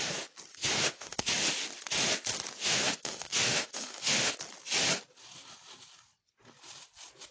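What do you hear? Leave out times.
Paddy being winnowed on a flat bamboo winnowing tray.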